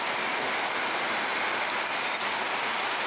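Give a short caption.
Automatic car wash bay with a steady machine hum.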